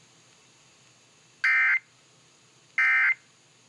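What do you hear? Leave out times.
Emergency Alert System end-of-message data bursts playing through a Baofeng handheld radio's speaker.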